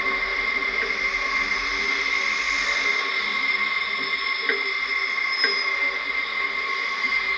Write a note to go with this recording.
Dual contact microphone recording of a street light pole. Trolleybus electricity lines are also hanging attached to this pole. Resonating hum and traffic noises are heard, as well as clattering noise from a trolleybus passing by.